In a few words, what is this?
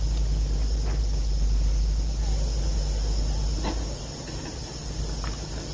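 insects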